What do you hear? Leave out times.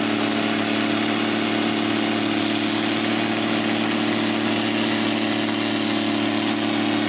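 Gleaner R72 combine harvester running steadily while harvesting wheat: a constant drone of several held tones under a broad rushing noise.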